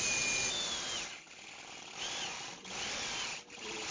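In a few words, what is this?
power tool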